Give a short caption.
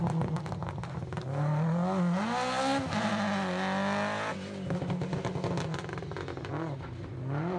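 Rally cars' engines revving hard as they pass, the pitch climbing and dropping repeatedly with gear changes and lifts off the throttle.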